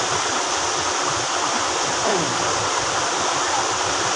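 Rocky mountain stream rushing over boulders and through a small waterfall: a loud, steady rush of water.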